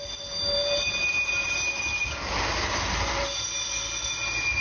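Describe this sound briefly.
Vogtlandbahn diesel railcars negotiating tight track curves: running rumble.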